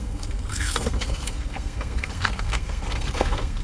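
Close-up chewing of crisp seasoned french fries: an uneven run of short, sharp crunches over a low steady rumble.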